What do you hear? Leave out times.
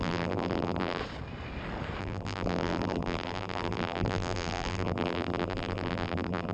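Wind rushing over a helmet camera's microphone as a skydiver descends under an open parachute canopy.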